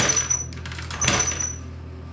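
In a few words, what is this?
motorcycle kickstarter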